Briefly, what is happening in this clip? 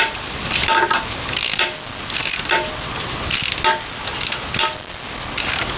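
Hand socket ratchet clicking in runs as the 13 mm oil pump bolts are turned out of a 4L80E transmission case, with occasional clinks of metal.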